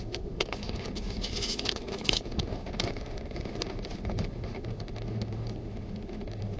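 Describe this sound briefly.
Mountain bike rolling along a dirt trail: knobby tyres crunching and hissing over the packed dirt and leaves, with scattered clicks and rattles from the bike over bumps and a steady low rumble.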